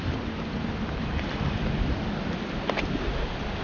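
Creek water rushing steadily over a shallow riffle, with wind buffeting the microphone in a low rumble. A single light click about three seconds in.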